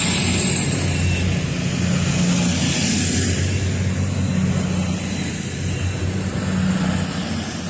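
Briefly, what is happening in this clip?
Class 222 Meridian diesel multiple unit pulling away from the platform.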